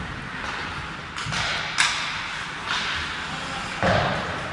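Ice hockey play: skate blades scraping the ice in repeated short strokes, a sharp crack of a stick on the puck about two seconds in, and a heavier thud about four seconds in.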